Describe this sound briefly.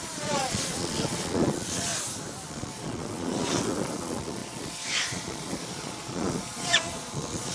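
Heavy road traffic with a large vehicle braking.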